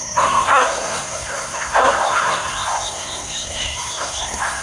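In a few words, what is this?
dog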